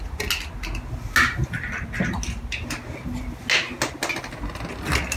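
Scattered sharp plastic clicks and snaps from Beyblade Burst tops being handled and clicked together while the players swap them, the two sharpest about one and a half seconds in and near four seconds in.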